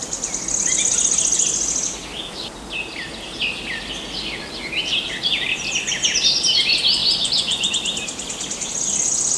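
Birds chirping faintly: many quick high-pitched chirps, with a rapid trill about half a second in and another near the end.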